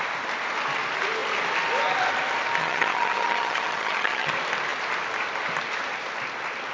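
Audience applauding an award winner, steady for several seconds and tapering off toward the end.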